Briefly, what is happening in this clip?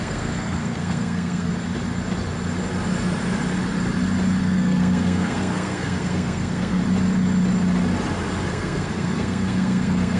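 CrossCountry Voyager diesel multiple unit pulling away from the platform, its underfloor diesel engines droning.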